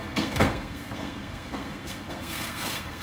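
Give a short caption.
Hands working bun dough on a floured wooden board.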